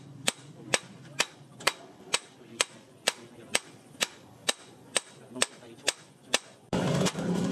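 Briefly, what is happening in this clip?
Hand hammer striking a hot steel knife blade, forged from a motorbike sprocket, on a small steel anvil.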